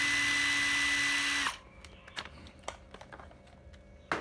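Makita 12V cordless impact driver motor running free at a steady speed with a high whine, then stopping abruptly a little under two seconds in. A few light clicks and two louder knocks follow as the tool is handled against its plastic carrying case.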